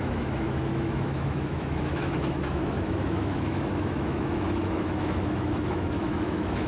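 Large Caterpillar wheel loader's diesel engine running steadily: a continuous deep drone with a humming tone over it.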